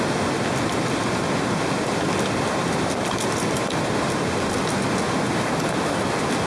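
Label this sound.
room noise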